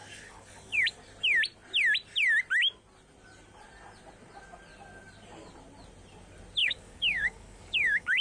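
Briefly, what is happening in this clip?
A caged bimoli (brown-breasted bulbul) singing.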